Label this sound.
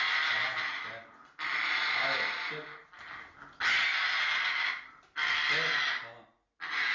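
parrot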